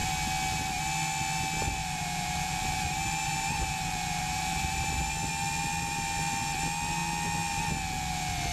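A drone's electric motors and propellers whine steadily in flight, recorded on the camera mounted on the drone. The high whine wavers slightly up and down in pitch as the motor speed shifts.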